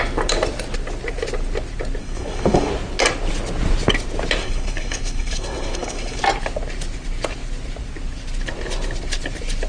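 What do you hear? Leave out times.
Scattered small clicks and taps of hand tools and small metal fasteners being handled while the old rotor is taken out of a Chevy 350 V8's distributor.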